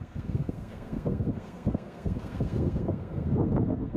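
Strong gusting wind, which she takes for the föhn, rumbling against the phone's microphone in uneven gusts.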